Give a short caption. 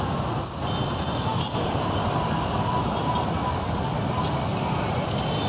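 Steady traffic noise from a crowd of boda boda motorcycle taxis and cars at a busy junction.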